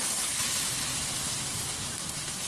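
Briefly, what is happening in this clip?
Stir-fry sizzling in a hot wok.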